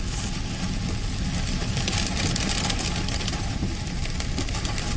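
Traffic on a rain-soaked road: a steady low rumble of vehicle engines and tyres on wet tarmac, with a hiss of rain over it.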